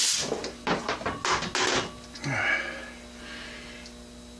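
Insert parting tool cutting into hard steel hex stock on a lathe turned by hand: a short scraping hiss at the start, then several sharp metallic clicks between about one and two seconds in.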